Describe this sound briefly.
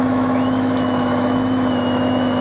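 Diesel engine of a heavy all-wheel-drive trial truck running hard at high revs under heavy load as the truck climbs a steep dirt slope. The engine note dips and picks up again several times as the revs fall and recover.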